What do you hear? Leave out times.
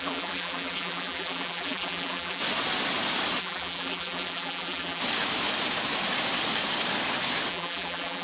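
Small waterfall cascading over rock ledges into a stream: a steady rushing hiss of falling and splashing water.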